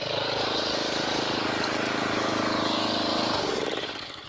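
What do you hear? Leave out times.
Pressure washer running a foam cannon, a steady machine hum with a hiss of spray.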